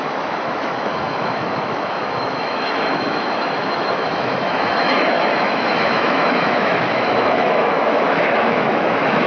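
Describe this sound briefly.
Learjet 60 business jet's twin turbofans at takeoff power.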